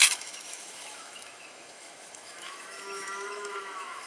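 A single sharp tap near the start, a knife striking the steel pan while the raw chicken is scored. Then, about two and a half seconds in, one drawn-out call of a farm animal lasting about a second and a half.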